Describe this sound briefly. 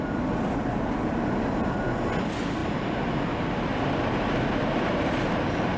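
Vintage Tatra T2 tram running along its rails, heard from aboard with the steady noise of wheels and running gear, inside a tunnel.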